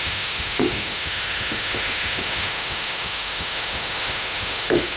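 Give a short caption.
Flour-coated Bombay duck (ikan lumek) deep-frying in hot oil in a pan: a dense, steady sizzle that grows louder as the frying goes on. It is broken by a couple of sharp clicks.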